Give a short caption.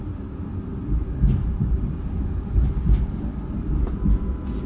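Oslo tram running on rails, heard from inside the car: a steady low rumble of wheels on track with a faint steady whine, broken now and then by short knocks and clicks.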